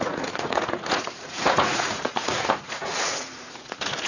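A large sheet of black adhesive vinyl (Oracle 651) crinkling and crackling as the cut waste is peeled off its white backing paper and lifted away. The rustling is loudest in the middle.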